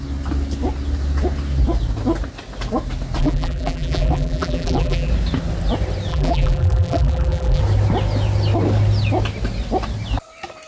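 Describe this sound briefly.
A flock of Muscovy ducks feeding at a trough.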